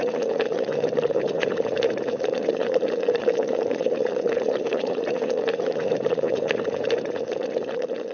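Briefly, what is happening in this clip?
Hot liquid bubbling steadily with a dense crackle.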